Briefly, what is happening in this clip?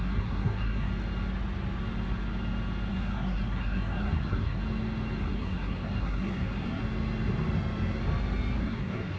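Diesel engine of a Dennis Eagle refuse truck idling steadily, heard from inside the cab.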